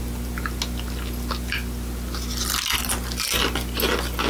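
Close-miked chewing of crunchy food. After a quiet start with a few small mouth clicks, several loud crisp crunches come a little past halfway, followed by softer chewing.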